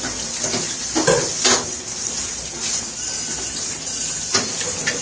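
A few light, sharp clicks of tableware being handled, the loudest two close together about a second in and another near the end, over a steady background hiss.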